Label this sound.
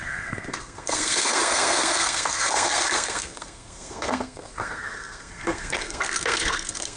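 pouring water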